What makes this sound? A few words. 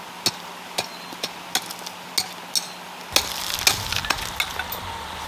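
hoe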